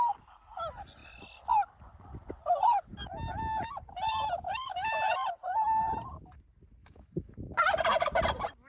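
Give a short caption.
Loud bird calls.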